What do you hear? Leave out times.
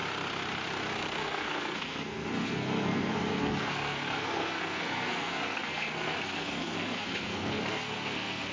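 Large truck-mounted wood chipper running loud and steady while chipping brush fed in by a grapple crane.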